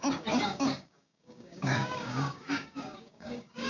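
A woman laughing in short, rhythmic 'ha-ha' pulses, about four a second, that stop about a second in. After a brief dropout, fainter wavering sound follows.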